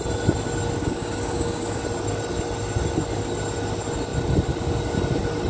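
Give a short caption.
Toshiba split air conditioner's outdoor unit running with a steady hum while it is recharged with R22 refrigerant.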